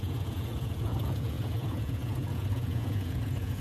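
Motor vehicle engines running with a steady low rumble.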